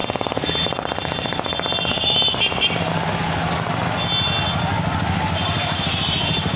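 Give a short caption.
Noisy street procession: a crowd of marchers with many voices mixed together over running motorcycle engines.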